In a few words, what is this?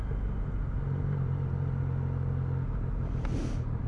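motorcycle engine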